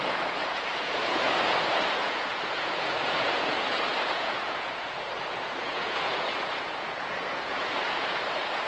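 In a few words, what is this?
waves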